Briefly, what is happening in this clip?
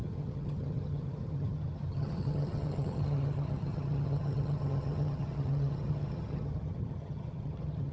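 A Caterpillar C13 ACERT diesel engine in a city transit bus, heard from the rear seats inside the cabin as the bus drives.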